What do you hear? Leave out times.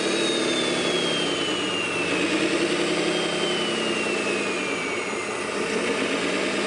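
Radio-controlled scale wheel loader at work.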